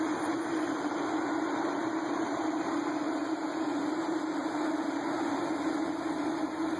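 Steady machine hum: a constant low drone under an even rushing noise.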